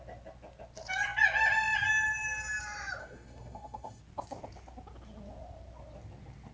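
A rooster crows once, a long crow of about two seconds starting about a second in, dropping in pitch at the end. Softer hen clucking comes before and after it.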